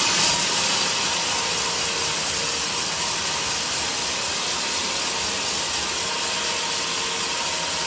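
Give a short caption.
Portable band sawmill running, its blade cutting steadily lengthwise through a large joar log.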